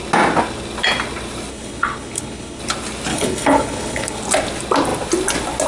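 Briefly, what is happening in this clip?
Quick, regular scraping strokes in a stainless stockpot of crushed tomato sauce as salt and pepper are worked in.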